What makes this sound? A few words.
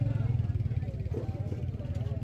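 crowd, motorcycle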